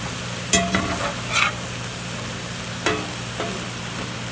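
Ground-beef patties, sliced mushrooms and onions sizzling steadily in a hot cast iron skillet, the fat rendered out into the pan. A spatula knocks and scrapes against the pan a few times as the food is pushed around, the sharpest knock about a second in.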